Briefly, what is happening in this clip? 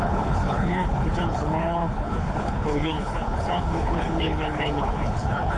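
Steady rumble and rattle of a railway passenger coach running at speed on the track, heard from inside the carriage.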